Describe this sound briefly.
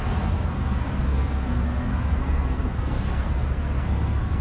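Steady city street traffic: cars running past on the road.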